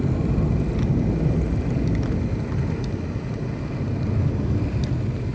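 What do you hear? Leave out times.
Lematec brass HO-scale model of the SBB Ce 6/8 II 'Crocodile' electric locomotive running along the track: a steady low rumble of motor, gearing and wheels on rail, with a faint steady high whine and a few light ticks.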